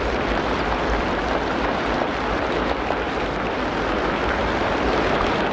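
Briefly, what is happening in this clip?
Steady rain falling on forest foliage, an even hiss of many drops with no single sound standing out.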